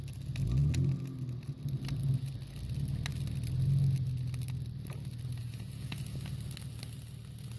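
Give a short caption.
Jeep Grand Cherokee's engine running under load as the SUV drives into a mud hole and bogs down.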